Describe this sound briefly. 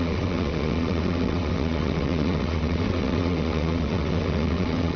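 Cummins ISC inline-six diesel engine of a 2002 Blue Bird CS transit bus idling steadily, heard from inside the bus as a constant low drone.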